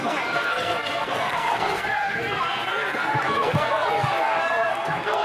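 Many children shouting and cheering at once, their voices overlapping, with the thuds of running feet on the hall floor.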